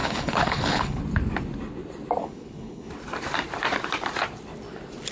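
Plastic dog-treat bag crinkling and rustling as it is handled, settling after about a second into a few scattered light clicks and taps.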